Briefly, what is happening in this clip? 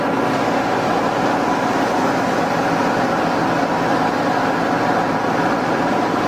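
Tractor-driven wheat thresher running steadily, its drum spun by a set of V-belts from the Al Ghazi tractor, together with the tractor's diesel engine running. A continuous, even mechanical drone with many steady tones, not changing through the stretch.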